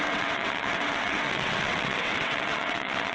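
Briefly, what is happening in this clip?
Mini bike's small engine running at road speed, heard loud and close from the bike. Its pitch steps up and down a few times with throttle over a steady rushing noise.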